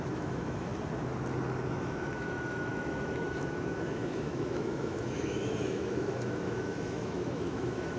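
Steady low mechanical drone with a thin, steady high tone held over it from about one and a half seconds in.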